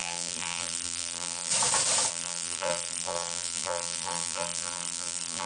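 Chopped onions sizzling in hot butter with curry leaves and green chillies in a frying pan. The sizzle grows louder about half a second in, and a wooden spoon knocks and scrapes against the pan several times as the onions are stirred.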